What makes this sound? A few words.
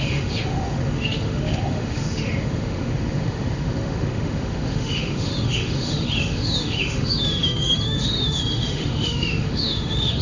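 birds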